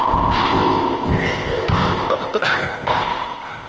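Small rubber ball being struck with racquets and knocking off the walls and floor of an indoor court. There are several sharp hits a second or so apart, each echoing briefly.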